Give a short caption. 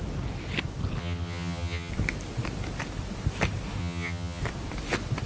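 A cat biting and chewing on a pink rubber grooming brush.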